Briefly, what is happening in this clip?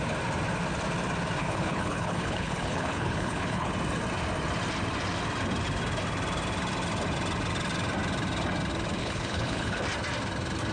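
Diesel train running steadily: a constant engine drone mixed with rail noise and occasional clicks.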